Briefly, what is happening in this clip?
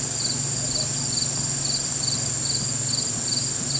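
Insects calling.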